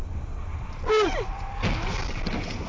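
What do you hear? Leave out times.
A car crash heard from inside a car over steady road rumble.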